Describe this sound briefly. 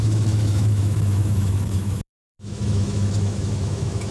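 Truck engine heard from inside the cab while driving, a steady low drone with road noise.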